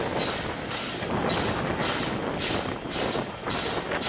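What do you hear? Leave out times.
1910-built former Canadian National 2-6-0 steam locomotive No. 89 running with its train, with the wheels clicking over the rail joints in a steady rhythm.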